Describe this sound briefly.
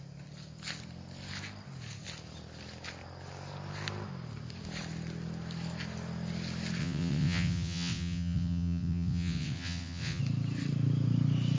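Footsteps through grass and phone handling noise, with scattered clicks.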